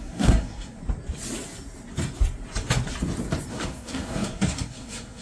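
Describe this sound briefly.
Scattered knocks, taps and scuffs of a shower base being pressed down and shifted as it is set into its mortar bed.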